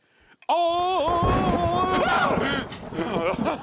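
A man's loud, drawn-out vocal cry, starting a moment in and held at a high pitch for about a second and a half, then breaking into shorter yells. It is a man imitating the voice heard from a well in his spooky story.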